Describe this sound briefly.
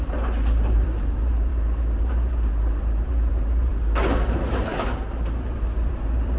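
Hyundai R170W wheel excavator's diesel engine running steadily while the machine digs and loads, with scattered knocks and clatters of the bucket working rocky soil.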